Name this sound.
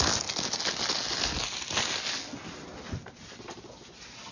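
shrink wrap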